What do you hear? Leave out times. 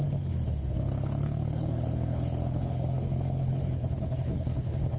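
1966 Triumph TR6R Trophy's 650cc vertical-twin engine running under way, its note rising and falling with the throttle.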